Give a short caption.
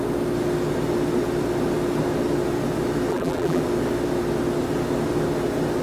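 A steady hum with one constant mid-pitched tone, under an even faint hiss.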